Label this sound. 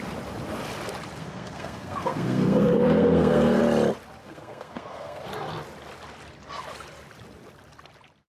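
elephant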